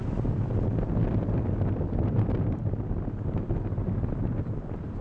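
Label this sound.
wind noise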